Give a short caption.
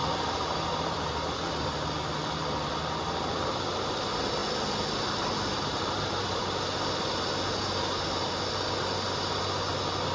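Off-road vehicle's engine running steadily at low speed on a dirt trail.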